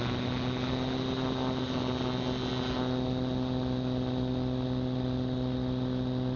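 Beechcraft Bonanza's piston engine and propeller at full power on a maximum-effort takeoff roll: a steady hum whose tone grows fuller about two and a half seconds in.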